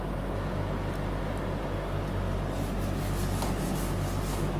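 A whiteboard being wiped with an eraser in quick rubbing strokes, roughly four a second, for about two seconds starting a little past halfway, over a steady low electrical hum.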